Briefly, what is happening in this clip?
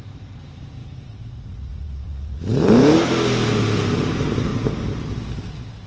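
Holden Commodore VF V8 exhaling through a Di Filippo engine-back exhaust (1 3/4" headers, 3" cats, 2 1/2" cat-back), idling and being revved while parked.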